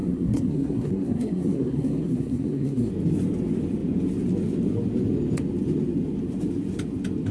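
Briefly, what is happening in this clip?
Moving train running along the track, a steady low rumble with occasional sharp clicks from the wheels on the rails.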